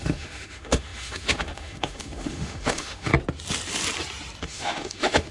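Cardboard product box being handled and pulled open by hand: a run of irregular taps, knocks and scrapes of cardboard.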